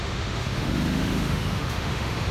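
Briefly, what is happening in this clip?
Motorcycle engine running, with a low steady rumble and wind on the microphone.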